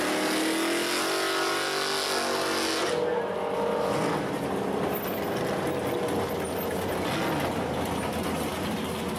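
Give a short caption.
Pontiac Firebird drag car's V8 idling steadily.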